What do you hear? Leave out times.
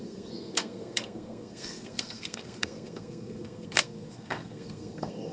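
Sharp, irregular clicks, about ten of them, as a canal shore-power bollard's trip switch and socket are worked to restore a supply that keeps tripping, over a steady low hum.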